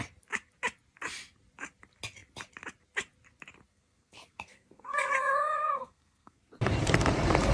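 A domestic cat lets out one wavering, drawn-out meow lasting about a second, about four and a half seconds in, after a run of soft short clicks. Near the end the sound cuts abruptly to a loud, steady outdoor noise.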